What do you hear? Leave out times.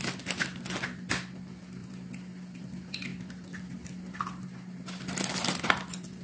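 Eggs cracked and dropped into a pan of instant noodles.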